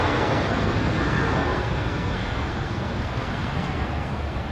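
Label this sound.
aircraft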